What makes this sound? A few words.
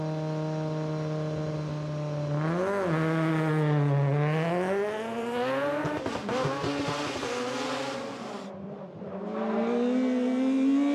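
race car engine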